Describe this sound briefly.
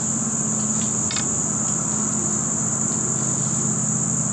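Steady high-pitched chirring of an insect chorus in the woods.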